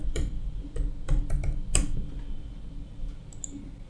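Light, irregular clicks of a computer keyboard and mouse: about eight in the first two seconds, then a couple more near the end, over a faint steady low hum.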